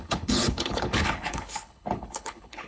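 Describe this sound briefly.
Sliding-blade paper trimmer cutting white card stock: the cutter is run along its track and the card is shifted, giving several irregular scraping strokes and clicks.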